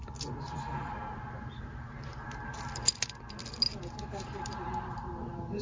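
Metal jewelry clinking and jingling as it is handled: a wristwatch's metal link band and nearby chains rattle, with a cluster of sharp clicks about two and a half seconds in, over a faint steady hum.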